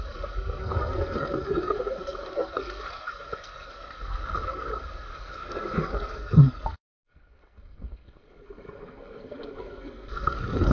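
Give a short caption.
Swimming-pool water heard through an underwater microphone.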